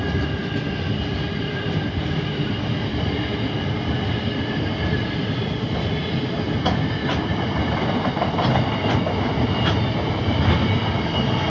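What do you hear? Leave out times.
Container freight train's wagons rolling past close by: a steady rumble and clatter of wheels over the rails, with a faint high squeal from the wheels and sharper clicks as the bogies cross rail joints.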